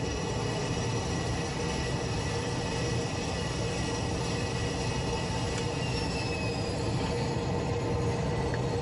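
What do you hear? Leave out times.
ATR 72-500 turboprop running on the ground, heard from the cockpit as a steady whine over a noisy drone.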